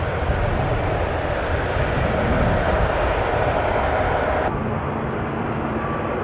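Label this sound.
turboprop airliner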